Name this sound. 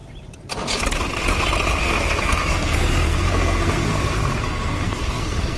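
tractor engine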